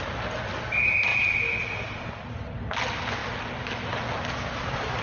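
Referee's whistle blown once, a steady high tone lasting just over a second, stopping play. A sharp knock follows about two and a half seconds in, over steady rink noise.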